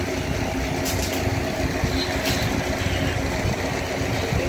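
Steady low machine hum of a running motor, with a few light clicks about a second in and again a little later.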